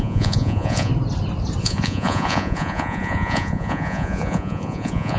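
Sharp clicks and taps as the small plastic frame and circuit board of a toy drone are handled and pried with a screwdriver. A rooster crows faintly in the background about three seconds in, over a steady low hum.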